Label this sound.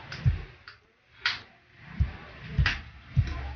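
switch and relay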